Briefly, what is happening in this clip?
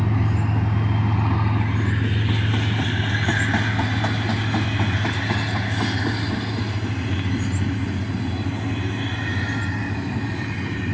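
Loaded double-stack container well cars of a BNSF freight train rolling past: a steady rumble of steel wheels on the rails.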